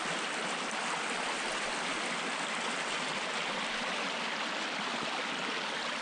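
Water running in a stream: a steady, even rush.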